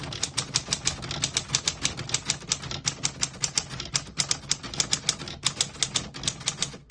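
A 1936 Corona Standard flat-top portable typewriter being typed on at a steady pace, its type bars striking about six or seven times a second, stopping shortly before the end. The keys type cleanly, none skipping or sticking.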